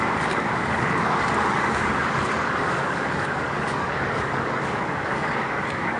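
Road traffic noise: a steady hiss of tyres on the road that slowly fades.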